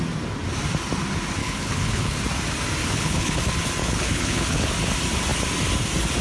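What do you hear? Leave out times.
City bus engine idling while stopped at a traffic light.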